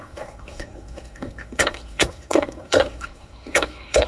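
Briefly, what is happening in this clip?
A blade chopping, splitting and shaving bamboo by hand: irregular sharp cracks and knocks.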